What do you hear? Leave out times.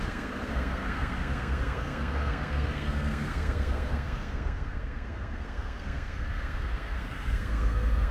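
Road traffic.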